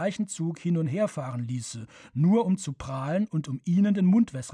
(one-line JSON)
{"title": "bei wahlhausen - im werratal", "date": "2009-08-08 22:49:00", "description": "Produktion: Deutschlandradio Kultur/Norddeutscher Rundfunk 2009", "latitude": "51.29", "longitude": "9.98", "altitude": "156", "timezone": "Europe/Berlin"}